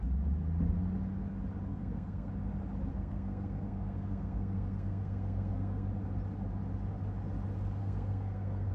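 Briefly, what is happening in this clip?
Heavy diesel engines of a dump truck and a bulldozer running at steady high revs, a deep even drone.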